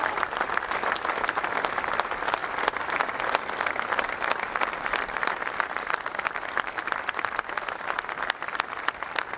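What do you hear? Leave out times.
A large stadium crowd applauding steadily and without a break, a dense mass of clapping.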